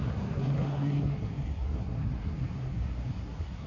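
Road traffic close by: a London black cab's diesel engine running in front of the microphone, its steady low hum fading away about one and a half seconds in, over a constant rumble of traffic.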